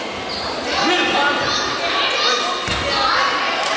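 Several voices shouting and calling across an echoing sports hall, with one dull thud about three seconds in.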